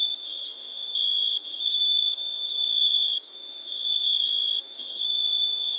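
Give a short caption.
Cricket chirping.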